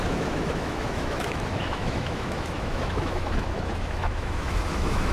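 Surf washing against granite jetty rocks, a steady rush of waves with wind buffeting the microphone. A couple of faint clicks sound early on.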